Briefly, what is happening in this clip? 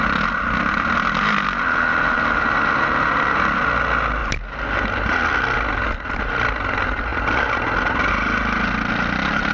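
Yamaha YZ450F's single-cylinder four-stroke engine, heard from an onboard camera, with revs rising and falling under load as the bike is ridden, and a few sharp knocks along the way.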